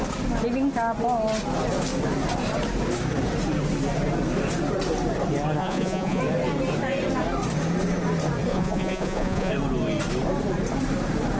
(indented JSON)
{
  "title": "bratislava, market at zilinska street - market atmosphere V",
  "date": "2010-09-18 10:45:00",
  "latitude": "48.16",
  "longitude": "17.11",
  "altitude": "155",
  "timezone": "Europe/Bratislava"
}